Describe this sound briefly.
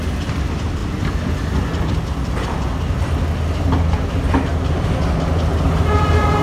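Sri Lanka Railways Class S10 diesel multiple unit running past, its diesel engine droning steadily along with the wheels on the rails.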